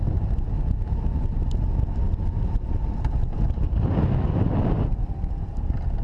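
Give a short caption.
Airflow buffeting the microphone of a camera mounted on a hang glider's wing in flight: a loud, steady low rumbling rush.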